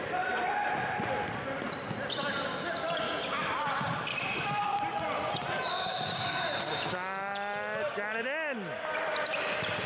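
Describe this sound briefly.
Basketball dribbling and bouncing on a hardwood gym floor.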